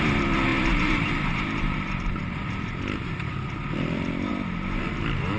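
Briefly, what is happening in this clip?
Motocross bike engine revving up and dropping off over and over as the rider accelerates, shifts and backs off around a dirt track.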